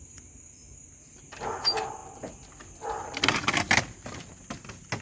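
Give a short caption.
Domestic hens clucking and squawking.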